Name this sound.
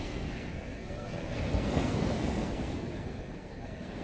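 sea waves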